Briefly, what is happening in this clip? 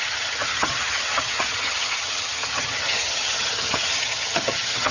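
Chicken wings and diced vegetables in jerk marinade sizzling in a stainless steel pot while being stirred with a spoon, the spoon knocking sharply against the pot now and then.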